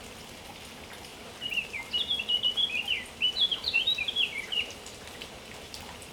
Soundscapes > Nature
Birds in the rain stereo
Hear birds singing in the rain. Recorded in a mountain village in Switzerland
nature, rain